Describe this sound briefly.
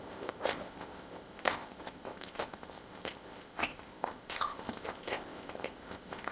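Person chewing a cream-filled laminated pastry (saengkeurim pandoro).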